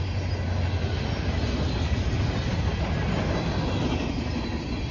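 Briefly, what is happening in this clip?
Freight train cars (tank cars, coil cars and gondolas) rolling past close by: the steady rumble and clatter of steel wheels on the rails.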